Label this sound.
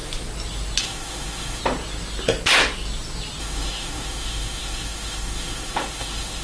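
calls and metal clinks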